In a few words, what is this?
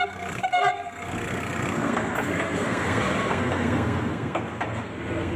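train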